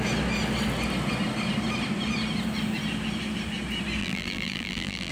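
A passing car: a steady low engine hum that slowly fades away.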